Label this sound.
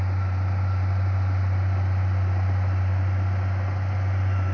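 bulldozer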